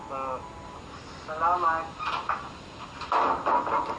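Short spoken lines of dialogue from a TV drama playing back, followed near the end by a brief noisy burst as a door is shut.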